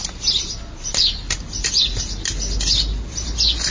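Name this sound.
birds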